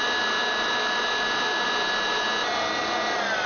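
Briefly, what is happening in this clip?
Electric stand mixer whisking egg whites with a wire whisk, beating them into a French meringue.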